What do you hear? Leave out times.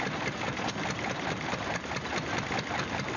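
Vintage Cushman stationary gas engine running steadily with a fast, even exhaust beat.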